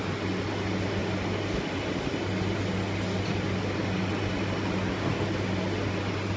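A steady low machine hum under an even background noise, unchanging throughout.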